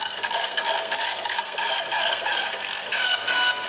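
A printer printing: a run of short, buzzy mechanical passes, each falling slightly in pitch, with ticking clicks between them.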